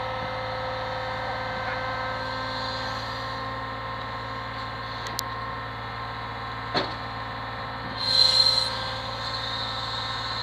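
Brick lorry's engine and lorry-mounted hydraulic crane running with a steady humming drone as the boom swings. A knock comes past the middle, then a short loud hiss, and a few knocks near the end.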